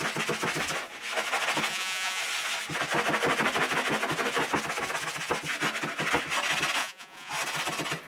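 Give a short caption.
Gloved hands scrubbing the inside of a porcelain toilet bowl in rapid back-and-forth strokes, working off limescale and stains, with a few short breaks.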